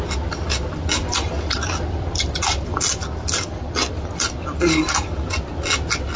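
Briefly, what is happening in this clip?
Close-miked chewing and crunching of raw cucumber slices, with many quick sharp wet mouth clicks. A steady low hum runs underneath.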